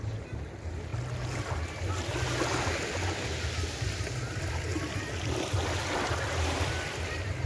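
Small waves lapping on a sandy beach: a gentle wash of surf swells about one and a half seconds in as a wave runs up the sand, then eases off, over a steady low rumble.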